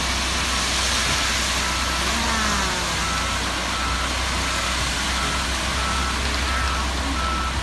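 Concrete mixer truck's diesel engine running with a steady low rumble while it discharges down the chute. A backup alarm beeps about once a second over it.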